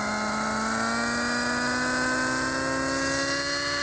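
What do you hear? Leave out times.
Gaui NX4 radio-controlled helicopter spooling up on the ground: its rotor and drive whine rises steadily in pitch and grows louder.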